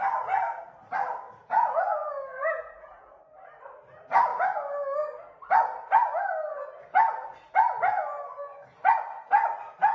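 A dog barking over and over in high yappy barks, a few drawn out into whining yelps, with a short lull about three seconds in. Near the end the barks come quicker, about three a second.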